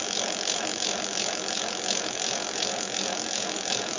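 A crowd of road bicycles rolling slowly, with freewheel hubs clicking in a rapid, regular ticking over a steady hiss.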